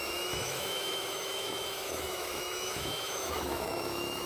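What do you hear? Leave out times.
Electric hand mixer running steadily, its two beaters whipping a thick bowl of shea butter; a motor whine whose pitch wavers slightly as the beaters work through the butter.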